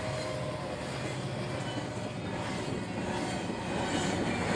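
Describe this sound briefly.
Union Pacific SD70M diesel locomotive's air horn sounding a grade-crossing signal: a long blast, a short blast.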